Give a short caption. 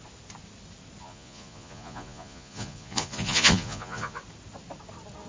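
Chickens clucking and calling in short scattered bursts.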